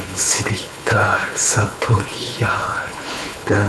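A man's low, breathy, half-whispered voice in short broken phrases, with sharp hissing 's' sounds about half a second in and again at about one and a half seconds.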